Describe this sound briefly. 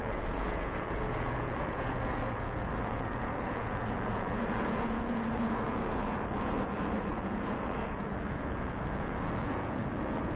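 Riding on a motor scooter in traffic: loud, steady engine and road noise. The engine's hum shifts in pitch now and then.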